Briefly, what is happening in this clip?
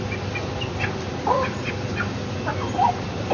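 Chickens clucking softly: faint, scattered short calls from a small flock of hens.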